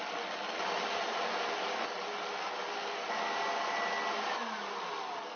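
Stand mixer running at speed, its wire whisk beating a thick butter-and-sugar batter in a steel bowl. Near the end the motor winds down and the sound falls away with a dropping pitch.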